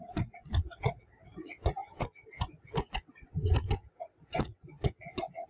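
Light, irregular clicks and taps of a stylus touching down on a tablet screen stroke by stroke as a word is handwritten, about three a second.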